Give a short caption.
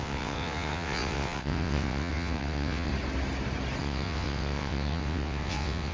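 Steady road traffic noise from passing cars, a constant low hum.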